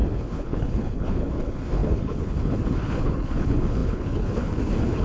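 Motorcycle riding at road speed, heard as a steady rush of wind buffeting the microphone over the bike's road noise.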